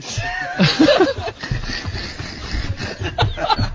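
Stifled laughter, snickering and chuckling in short broken bursts.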